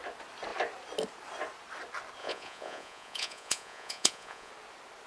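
Light metallic clinks, taps and scrapes of hand tools working on a round baler's roller shaft and bearing housing during a bearing replacement, with a few sharper clicks a little past the middle.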